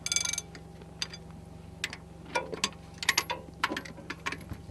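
A wrench and socket working the hub bolts of an M1 Abrams tank's road wheel, metal on metal: a run of quick metallic ticks near the start, then scattered clicks and clinks. A steady low hum runs beneath.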